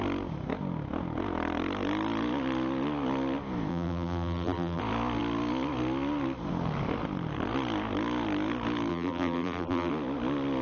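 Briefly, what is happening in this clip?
Motocross dirt bike engine revving hard, its pitch climbing and dropping over and over as the rider accelerates, shifts and rolls off around the track, heard close from on the bike.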